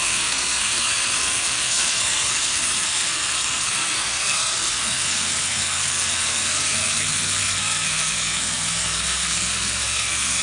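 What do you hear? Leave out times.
Pressure washer jet blasting dirt off a concrete path: a loud, steady hiss of high-pressure water striking the surface, with a low hum coming and going underneath.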